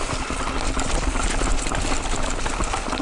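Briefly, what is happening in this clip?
Mountain bike rattling over a rough forest trail: irregular clicks and knocks from the bike as it rolls over bumps, with a steady low wind rumble on the microphone.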